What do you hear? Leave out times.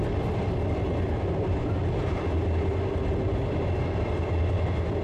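JR West 115 series electric train running at steady speed, heard from inside the driver's cab: a loud, even rumble of wheels and running gear with a steady motor hum, and a few faint sharp clicks over the rails.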